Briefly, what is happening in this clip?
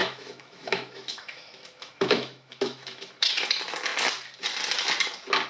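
Tarot cards being shuffled by hand: a few sharp card taps and slaps.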